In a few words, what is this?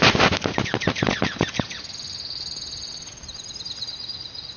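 birds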